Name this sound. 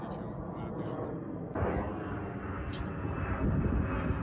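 airplane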